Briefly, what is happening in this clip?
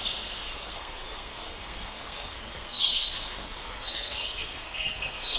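Songbirds singing outdoors: many short, high chirps and down-slurred notes, overlapping in places, over faint steady background noise.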